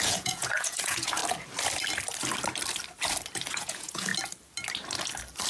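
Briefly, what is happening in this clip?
Wet squelching from hands squeezing and kneading a large mass of glossy clear slime.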